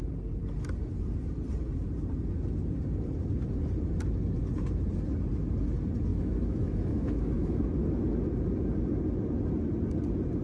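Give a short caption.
Cabin noise of an Airbus A321-200 rolling out on the runway after landing.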